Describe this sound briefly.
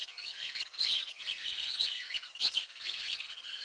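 A flock of lesser whistling ducks (pikikat) calling: many high, thin whistled chirps overlapping without a break.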